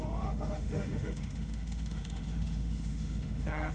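Chevrolet Impala convertible's engine idling steadily with a low, even rumble, heard close behind the car, with brief voices over it.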